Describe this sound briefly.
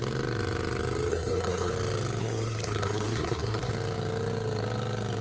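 Polaris RZR turbo side-by-side's engine running at low speed while rock crawling, its revs rising and falling gently as the vehicle picks its way over rocks.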